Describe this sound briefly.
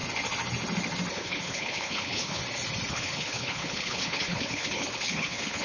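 Stone atta chakki (stone-plate flour mill) running steadily, grinding grain into flour.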